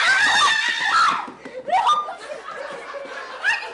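People laughing loudly in high-pitched voices, strongest for the first second and a half, then a shorter burst about two seconds in and a brief one near the end.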